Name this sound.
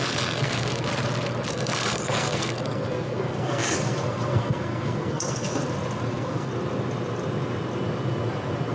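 plastic wrap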